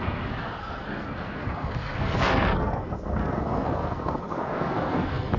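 Wind buffeting the microphone of an action camera held out on a pole during a paraglider flight: a heavy, rumbling rush with a stronger gust about two and a half seconds in.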